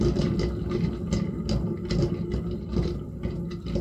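A hand-spun paint-pouring turntable carrying a canvas, running with a low rumble and many small irregular clicks and rattles, slowly dying down as it spins out.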